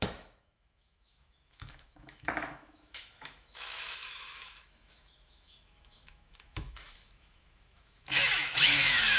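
Four quick hammer taps on a square driver bit seated in a stripped Phillips screw head, then a few handling clicks and a thunk. Near the end a corded drill runs the bit for about a second and a half and winds down, its pitch falling; the bit slips and rounds the screw head out further.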